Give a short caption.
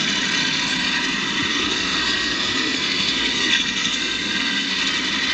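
Freight cars of a short train rolling past on the track, a steady noise of wheels on rail with no distinct clicks.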